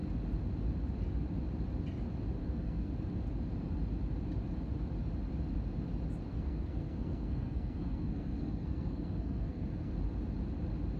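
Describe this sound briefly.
Steady low rumble of a jet airliner's engines and rushing air, heard inside the passenger cabin during the descent to land, with a faint steady high whine.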